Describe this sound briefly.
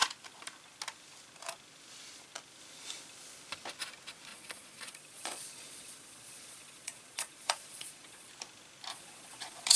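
Screwdriver clicking and scraping on small screws as a circuit board is unscrewed from a plastic projector housing.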